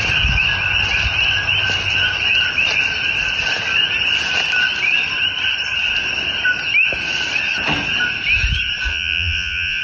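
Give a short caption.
A dense, steady chorus of many coqui frogs, their short chirping calls overlapping without a break.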